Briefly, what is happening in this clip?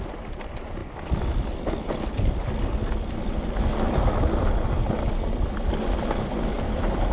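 Wind buffeting the microphone of a bike-mounted camera over the rumble of mountain-bike tyres on a rough track.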